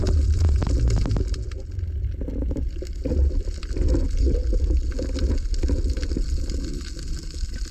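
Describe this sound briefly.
Muffled underwater water noise from a camera in its housing: a low, churning gurgle with scattered knocks and bumps.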